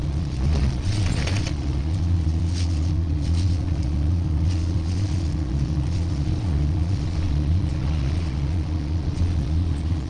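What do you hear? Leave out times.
A Volvo B9TL double-decker bus's diesel engine droning under way, heard from the upper deck, with a steady drivetrain whine over the low drone. Short rattles and knocks from the body come and go, several times.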